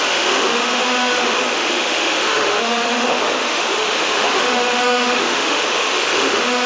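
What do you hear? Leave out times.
Large gantry machine tool's cutting head machining the surface of a big steel workpiece, with coolant mist spraying.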